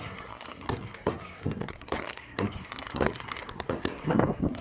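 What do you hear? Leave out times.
Fireworks display.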